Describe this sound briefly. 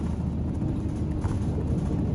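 City bus engine running under way with its turbocharger whine, heard from inside the passenger cabin, with road noise and occasional knocks and rattles.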